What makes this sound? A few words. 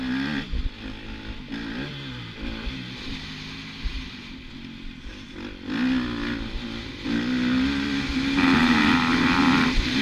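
dirt bike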